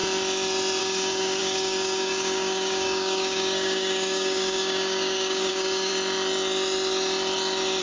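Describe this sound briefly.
Gas-powered handheld earth auger.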